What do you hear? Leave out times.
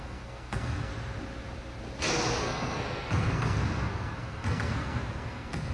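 Basketball bouncing during one-on-one play.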